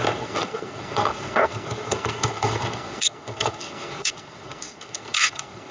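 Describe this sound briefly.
Irregular metallic clicks and clinks of small fixings, nuts, washers and screws, being worked off a mixing desk's front panel and dropped into a steel parts tray. A few of the louder clinks ring briefly.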